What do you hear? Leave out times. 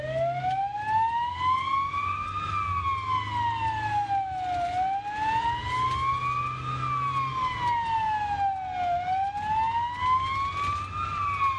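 Ambulance sirens heard from inside the cab.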